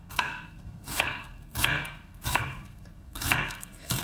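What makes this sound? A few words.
frying pan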